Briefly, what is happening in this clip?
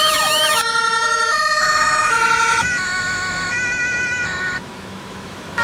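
Emergency vehicle sirens from ambulances and a fire engine driving off with blue lights. First comes a fast, repeating rising-and-falling wail.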